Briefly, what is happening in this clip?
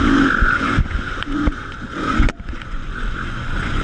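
Dirt bike engine running under load on a rough trail, the throttle opening and closing so the engine note rises and falls, with rattles and scrapes from the bike over the bumps.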